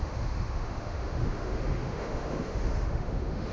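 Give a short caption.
Ocean surf washing over a shallow rock ledge.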